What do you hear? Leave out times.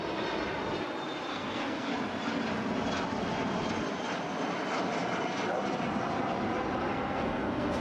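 Embraer Legacy business jet's twin rear-mounted turbofan engines at takeoff power as it lifts off and climbs away: a loud, steady jet roar with a whine that slowly falls in pitch.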